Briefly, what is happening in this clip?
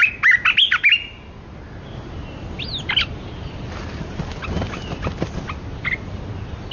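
Olive-winged bulbuls calling.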